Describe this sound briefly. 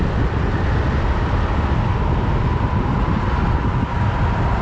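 Sodi rental kart's engine running hard, heard onboard with wind on the microphone.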